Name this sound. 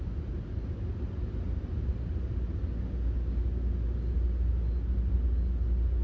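train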